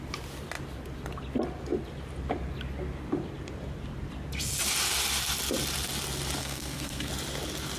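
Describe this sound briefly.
Battered taranome (Japanese angelica-tree shoots) frying as tempura in hot oil.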